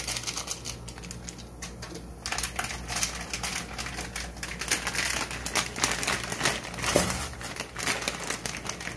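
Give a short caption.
Foil instant-ramen seasoning sachets and wrapper crinkling and rustling as they are handled and squeezed out over a pot.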